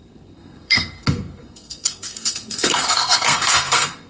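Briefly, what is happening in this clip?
Dishes and cutlery being handled.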